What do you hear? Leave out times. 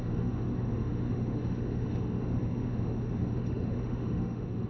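A steady low mechanical hum.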